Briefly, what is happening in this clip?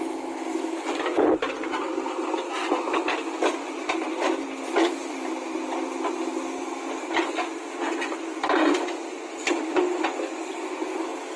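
JCB 3DX backhoe loader digging: a steady engine and hydraulic drone under the steel bucket scraping and knocking through dry, stony soil.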